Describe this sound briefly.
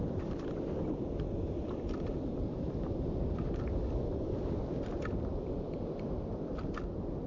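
Strong wind buffeting the microphone over choppy sea water rushing and splashing past a moving fishing kayak: a loud, steady rumbling noise with a few scattered light clicks.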